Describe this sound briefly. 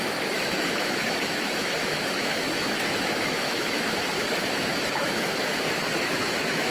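Steady rushing of a stream's flowing water.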